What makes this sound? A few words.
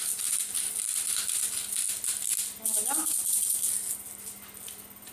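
shaker jar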